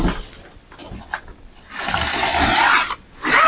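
Sliding pizza peel's conveyor belt scraping over its board as the handle is pulled back to slide a pizza off into the oven: a faint steady scraping noise lasting about a second, past the middle, after a few faint knocks.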